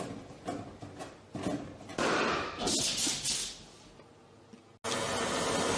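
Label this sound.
hair dryer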